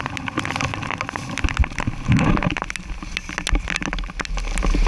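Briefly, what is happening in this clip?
Heavy rain squall pelting down.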